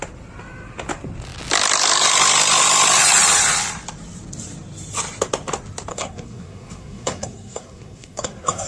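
Corded Bosch power drill with a screwdriver bit running freely for about two seconds, then winding down. This is followed by scattered light clicks and taps as the bit is set onto a screw in a plastic switch board.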